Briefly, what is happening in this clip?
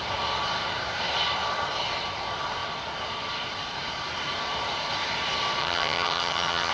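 CFM LEAP-1A turbofans of a taxiing Airbus A320neo-family jet running at taxi power.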